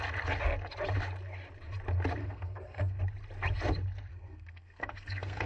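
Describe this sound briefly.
Water sloshing and splashing around a stand-up paddleboard close to the microphone, with a low rumble underneath.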